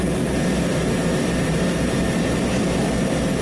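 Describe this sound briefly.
Propeller airliner's turboprop engines running steadily, heard from inside the cabin as the plane taxis after landing.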